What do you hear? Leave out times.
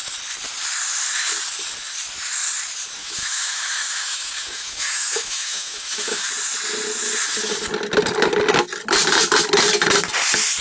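Gas cutting torch hissing steadily as its flame works bearings off a dozer final-drive part.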